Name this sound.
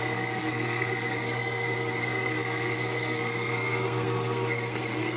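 lathe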